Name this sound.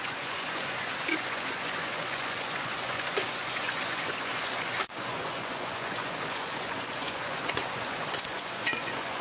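wood sawing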